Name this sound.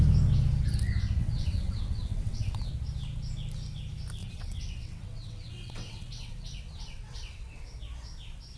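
chirping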